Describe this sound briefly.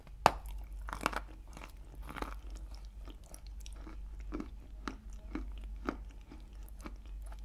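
Close-up biting and chewing of a dry clay chunk coated in a creamy paste. Sharp crunches and snaps come over softer, continuous chewing.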